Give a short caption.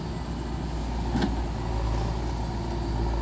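Heavy diesel engine of earth-moving machinery running steadily with a deep rumble.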